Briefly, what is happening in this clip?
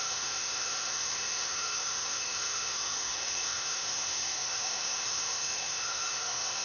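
KitchenAid stand mixer motor running steadily, turning the stainless steel pasta roller attachment as a sheet of pasta dough feeds through the rollers.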